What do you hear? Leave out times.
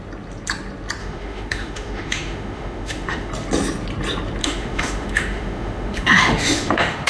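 Close-miked eating sounds: a person biting seafood off a skewer and chewing it with wet mouth clicks.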